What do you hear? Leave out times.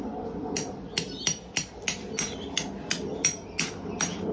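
Hammer with a metal head driving a metal tent peg into grassy soil.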